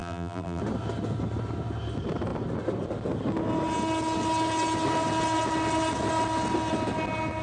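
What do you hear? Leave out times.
EMD GT22 diesel-electric locomotive under way, its engine droning and its wheels clattering over the rails.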